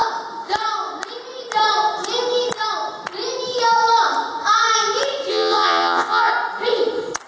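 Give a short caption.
A boy rapping into a handheld microphone in a rhythmic, half-sung chant, with sharp handclaps keeping a steady beat under the vocal.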